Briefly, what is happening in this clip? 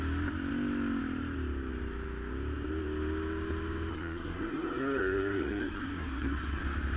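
Ducati Monster 696's air-cooled L-twin engine pulling the bike through bends. Its note dips and rises.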